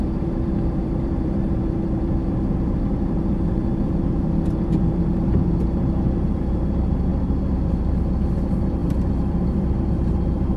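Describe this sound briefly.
Sisu truck's Mack E12 480 diesel engine running steadily under a constant load.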